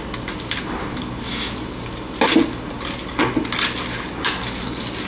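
Kitchen knife working through a soft, ripe eggfruit (canistel) on a wooden cutting board, with a few sharp knocks of the knife against the board, the loudest about two seconds in, as the knife is laid down on the board.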